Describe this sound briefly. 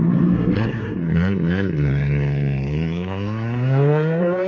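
Nissan Skyline GT-R R33's RB26 twin-turbo straight-six accelerating hard through a Tomei titanium exhaust. The pitch climbs through each gear and drops at every shift.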